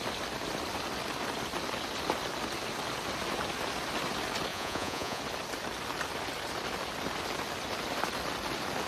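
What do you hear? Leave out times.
Steady heavy rain falling on the fabric of an inflatable tent, heard from inside the tent.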